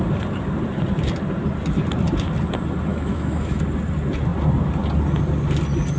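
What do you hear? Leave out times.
Car driving along a paved road, heard from inside the cabin: a steady rumble of engine and tyres, with scattered light clicks.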